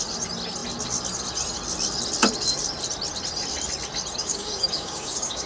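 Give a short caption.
A flock of European goldfinches twittering: a continuous high-pitched tinkling chatter from many birds at once, with short lulls.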